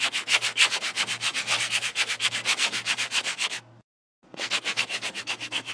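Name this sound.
scratching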